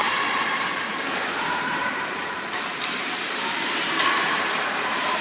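Ice hockey game noise in an arena: a steady rushing hiss, with faint distant voices and a few light clicks.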